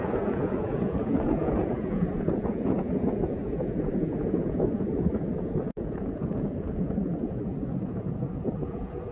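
U.S. Air Force fighter jet flying past overhead: loud, steady jet engine noise that cuts out for an instant about six seconds in, then carries on.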